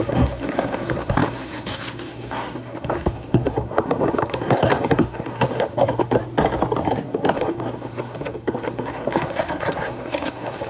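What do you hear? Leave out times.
Cardboard trading-card blaster box being opened by hand: scattered scrapes and clicks of the flaps and packs being handled.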